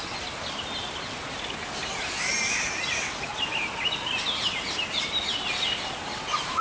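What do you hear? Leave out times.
Rainforest ambience: birds calling over a steady hiss of rain.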